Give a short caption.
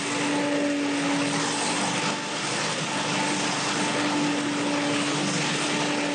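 Billy Goat Hurricane X3000 leaf blower's Vanguard V-Twin engine running steadily, with the rushing air blast of its fan.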